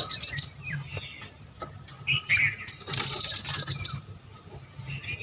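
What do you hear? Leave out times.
Small songbird singing.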